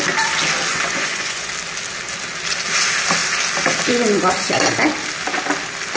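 Battered jackfruit fritters deep-frying in a nonstick pan of oil, with a steady sizzle. A perforated steel skimmer clinks and scrapes against the pan a few times as the fritters are turned.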